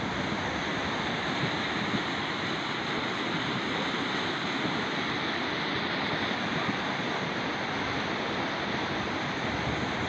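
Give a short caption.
Muddy floodwater of the Ourika river rushing in a steady, loud torrent, the river swollen by heavy thunderstorm rain.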